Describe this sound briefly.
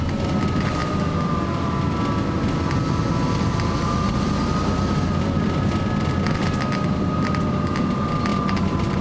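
A bus engine running, heard from inside the passenger saloon.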